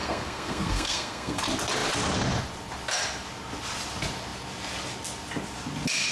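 Interior door being shut on an exercise rope's door anchor, with a few knocks and a longer scrape about two seconds in as the anchor and handles are handled.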